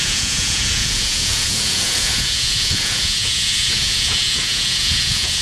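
Compressed air hissing steadily from an air comb, a plugged tube with holes in its side, as it blows packed dirt and debris out of a tractor's A/C condenser.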